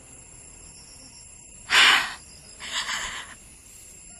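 A woman's audible breaths: a sharp, loud exhale about two seconds in, then a softer, longer breath a moment later, over a faint steady high hiss.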